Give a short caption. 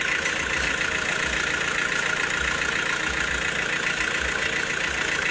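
Band sawmill running steadily: the machine's drive and band blade hum without a break.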